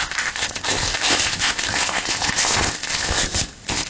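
Foil wrapper of a trading card pack being torn open and crinkled by hand, a dense crackling that eases off near the end.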